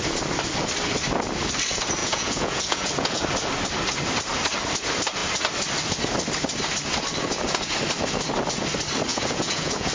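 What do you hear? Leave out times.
Ex-GWR steam tank locomotive hauling a train, heard from an open carriage window just behind it: a steady, loud mix of working exhaust and the clickety-clack of wheels over rail joints.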